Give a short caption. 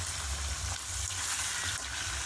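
Squid frying and sizzling in a wok with sautéed garlic and onion: a steady hiss over a constant low rumble.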